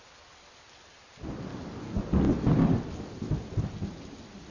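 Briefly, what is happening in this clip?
Steady rain hiss.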